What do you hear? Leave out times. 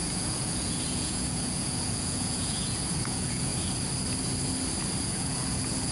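Insects trilling steadily in a high, even chorus, with repeated short chirps.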